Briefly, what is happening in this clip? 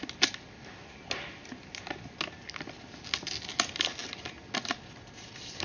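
Pringles crisps crinkling and clicking inside their cardboard tube as a hand rummages in it to pull one out, in a string of irregular small crackles.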